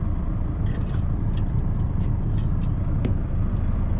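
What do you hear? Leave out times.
Lorry's diesel engine idling steadily, with a scattering of sharp light clicks over it.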